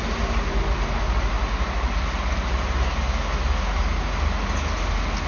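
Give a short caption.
Steady low rumble of street traffic.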